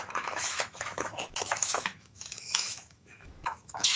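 Paper pages of a picture book rustling and flapping as they are turned, in a string of short crackly bursts with brief pauses between.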